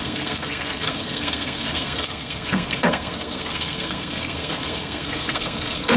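Salmon frying in a pan, a steady sizzle, with a few short scraping clicks as a carrot is peeled.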